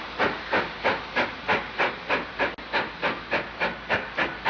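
Steam locomotive working steadily, its exhaust beats chuffing in an even rhythm of about three a second.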